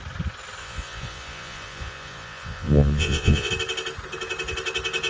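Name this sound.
SUV engine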